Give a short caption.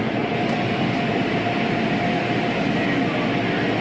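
Automatic car wash heard from inside a car's cabin: spinning brushes scrubbing the bodywork and water spraying against the windows, over a steady machine hum, with a few faint clicks.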